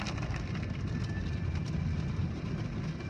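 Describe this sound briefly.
Automatic car wash heard from inside the car: water spray and spinning cloth brushes swishing and drumming over the windshield and body in a steady rumble.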